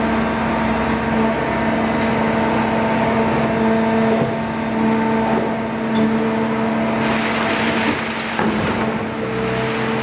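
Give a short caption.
Automatic continuous-feed scrap baler running, its hydraulic drive giving a steady hum, while loose metal scrap rattles and clanks into the hopper, with a few sharp metallic knocks along the way.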